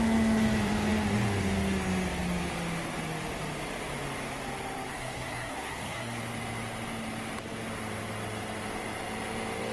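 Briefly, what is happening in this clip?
BMW S1000RR inline-four sport bike engine under hard acceleration, heard from the bike.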